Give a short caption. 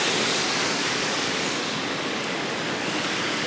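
Water rushing steadily and loudly through a dam spillway, an even churning whitewater rush.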